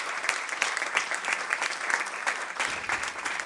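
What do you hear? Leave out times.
Audience applauding.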